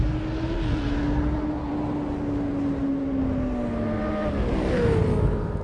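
A road vehicle running, with heavy wind rumble on the microphone. A steady engine whine sags slowly in pitch, then jumps higher about four and a half seconds in and eases back down.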